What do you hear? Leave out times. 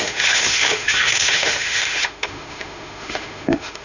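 Small plastic spoon stirring and scraping fast against the bottom and sides of a plastic cup, mixing powder into water, in scratchy stretches with short pauses.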